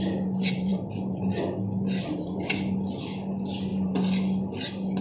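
Steel spoon scraping and stirring dry moong dal lentils around a pan in quick repeated strokes, about three a second, with one sharper click near the middle, as the dal is dry-roasted. A steady low hum runs underneath.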